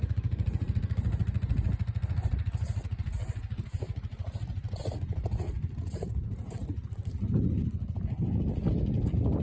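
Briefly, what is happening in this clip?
A small off-road vehicle's engine running steadily while towing a gear sled across lake ice.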